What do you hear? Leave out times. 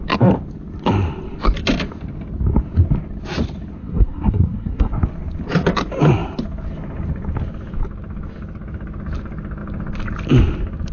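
Irregular knocks and scrapes of a fish held in a lip grip being handled against the side of a small boat, over a steady low hum.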